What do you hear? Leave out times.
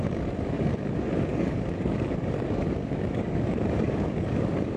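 Steady engine and road noise of a moving vehicle heard from on board, a dense low rumble that holds evenly with no breaks or changes.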